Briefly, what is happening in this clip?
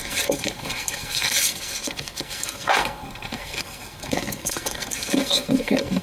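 Handling noise of a leather-covered Bible and plastic file folders being shuffled and slid about, with soft rustling and a few sharp clicks.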